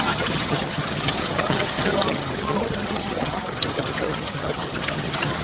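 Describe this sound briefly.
Indistinct voices of several people talking around a fishing boat.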